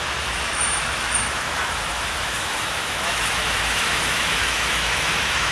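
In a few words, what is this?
vehicle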